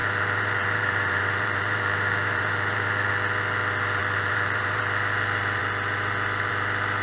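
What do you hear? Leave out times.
Paramotor engine and propeller running steadily in flight: one constant, unchanging drone at cruise throttle.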